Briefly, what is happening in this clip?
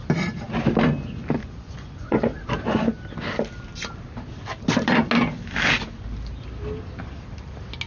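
Kitchenware being handled on a wooden chopping block: irregular clinks and knocks of plates, a bowl and utensils, with a few short scrapes.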